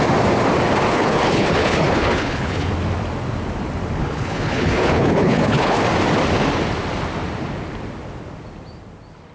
Jiayo, Koto island - In the beach
In the beach, Sound of the waves
Zoom H2n MS +XY